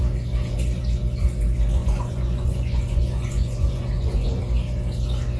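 Hang-on-back aquarium filter running: a steady low hum with water trickling and dripping.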